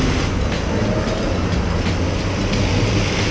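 Steady low rumble of road traffic, with a city bus running close by and tyres hissing on the rain-wet street.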